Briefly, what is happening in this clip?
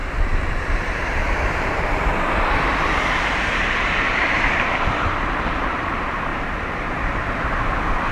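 Outdoor traffic noise.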